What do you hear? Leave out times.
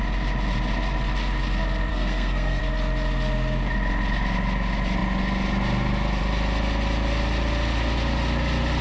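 Motorcycle engine running at road speed with wind and tyre noise, its revs rising and falling slowly as the bike takes the bends.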